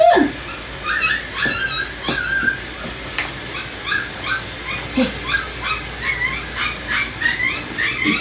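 Seven-week-old puppies whimpering and yipping: one louder yelp at the start, then a run of short, high squeaks, a few each second.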